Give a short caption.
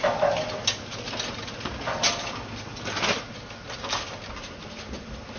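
Automatic bowling pinsetter running through its reset cycle, loading pins into the turret and deck cups: irregular clunks and clatters of pins against metal over a steady machine hum.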